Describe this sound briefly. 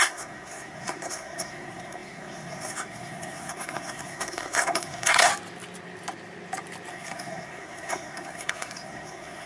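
Soft slime being squeezed, folded and stretched by hand: irregular sticky pops, clicks and crackles.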